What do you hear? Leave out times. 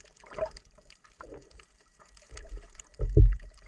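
Underwater sound picked up by a diving camera.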